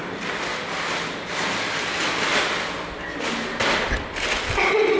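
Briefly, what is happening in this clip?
Dogs scuffling and jumping about on a tile floor.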